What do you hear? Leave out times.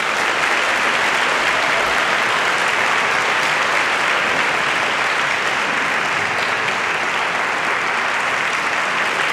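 Audience applauding in a concert hall.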